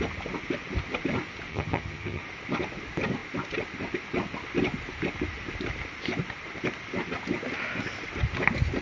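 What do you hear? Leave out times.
Hot-spring mudpot bubbling: thick mud popping and plopping in quick, irregular blips.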